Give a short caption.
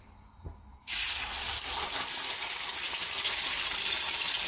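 Eggs sizzling as they fry in a hot frying pan.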